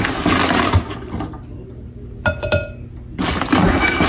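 Granulated sugar poured from a small measuring scoop into a glass mixing bowl: two grainy hisses, one at the start and one near the end.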